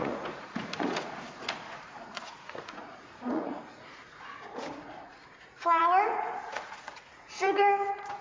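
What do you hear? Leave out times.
Scattered footsteps and light knocks on a wooden stage floor as children move into place.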